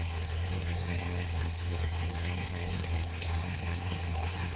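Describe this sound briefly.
Volvo Penta 5.0 SX marine engine, a Ford-based 302 small-block V8, running steadily at idle.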